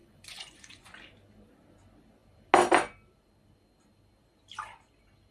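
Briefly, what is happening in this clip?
Milk being poured into a mixing bowl of whisked eggs and from a bottle into a glass mug.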